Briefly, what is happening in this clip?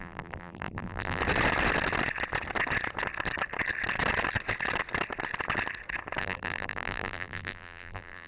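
Steel-framed mountain bike being ridden, heard from a camera mounted on it: rattles and knocks from the frame over a steady rush of tyre noise.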